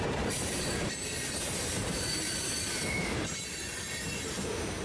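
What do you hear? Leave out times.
Freight cars rolling past at close range, a steady rumble and clatter of steel wheels on rail, with thin high wheel squeals that come and go.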